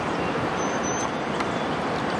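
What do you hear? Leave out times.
Steady rushing of river water over a rocky shoal.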